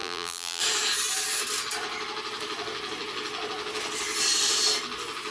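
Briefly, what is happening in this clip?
Soldering iron on a rotary tattoo machine motor's terminal.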